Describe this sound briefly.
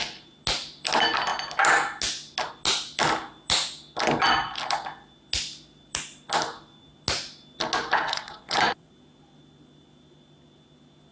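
Squares of dark chocolate being snapped off a bar by hand over a bowl.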